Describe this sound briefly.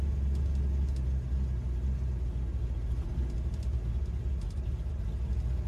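Old pickup truck's engine running steadily as the truck drives slowly, heard from a camera on its hood.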